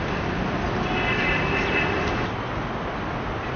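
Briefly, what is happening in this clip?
Steady city street ambience: a continuous wash of traffic noise.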